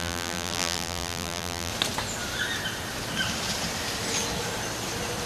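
Rainforest ambience: a steady hiss of background noise with a few short, flat-pitched animal calls scattered through it, and a single sharp click a little over one and a half seconds in.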